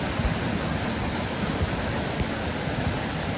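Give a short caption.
Swollen, flooded creek rushing steadily, its fast floodwater churning over rocks in one continuous rush.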